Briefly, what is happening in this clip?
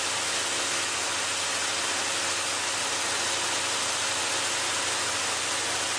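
Ipack YR 700 can body welding machine running steadily: a constant mechanical hum over an even hiss.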